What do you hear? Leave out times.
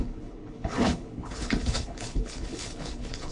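Cardboard box being handled and opened, its plastic wrap being cut: scraping and rustling with scattered knocks.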